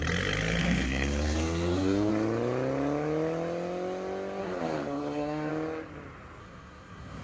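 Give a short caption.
Mercedes-Benz E250 W207 coupe, fitted with an aftermarket full-system valved exhaust, accelerating hard.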